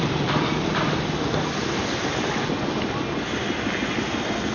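Milk tea poured over a red-hot clay cup, sizzling and bubbling as it foams over and runs down into a brass pan, in a steady hiss.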